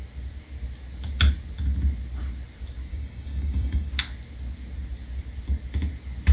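Light, sharp plastic clicks as a thin plastic stick prods and presses a small cable connector into a drone's circuit board and plastic shell: three clearer clicks a couple of seconds apart, with fainter taps between.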